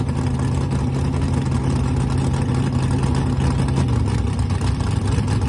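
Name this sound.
car engine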